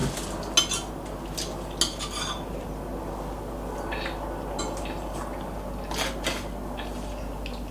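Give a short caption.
Spoon and fork clinking and scraping on a dinner plate while eating.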